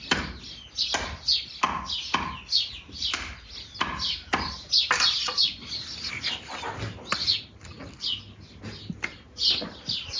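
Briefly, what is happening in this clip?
Small birds chirping, over a run of sharp knocks.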